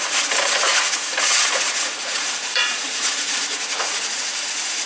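Chopped onions and turmeric sizzling in hot oil while a plastic slotted spoon stirs and scrapes them around the bottom of a large pot, with a short squeak near the middle.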